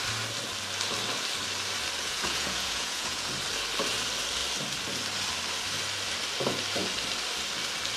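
Cut potatoes sizzling steadily as they fry uncovered in a pan in the oil and fat left from browning chicken, with a few faint light clicks.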